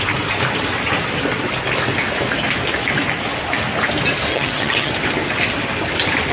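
Heavy rain falling steadily into a flooded mud courtyard, with scattered drips and splashes of water leaking from the tin roof.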